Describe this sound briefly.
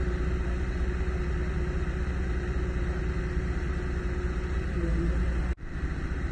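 Heavy diesel machinery at a track-laying site running at a steady idle, a constant engine hum.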